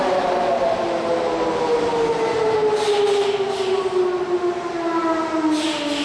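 Odakyu 1000 series train's GTO-VVVF inverter and traction motors whining in several tones that fall steadily in pitch as the train slows under braking. Short hisses of air come in about three seconds in and again near the end.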